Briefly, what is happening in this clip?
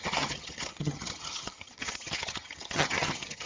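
Foil wrappers of trading card packs crinkling and crackling as they are handled and torn open, in irregular bursts.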